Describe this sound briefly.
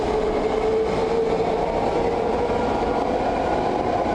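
BART train pulling out of the station, its electric traction motors whining in several tones that climb steadily in pitch as it accelerates, over the rumble of wheels on rail.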